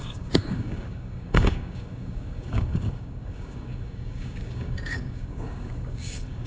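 Handling noise at a workbench as tools and parts are moved about: a few short knocks, the loudest about one and a half seconds in, over a steady low hum.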